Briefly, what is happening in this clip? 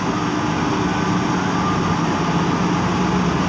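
A WAG5 electric locomotive hauling an express passenger train runs past on the track.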